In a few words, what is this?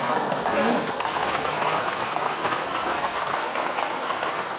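audience applause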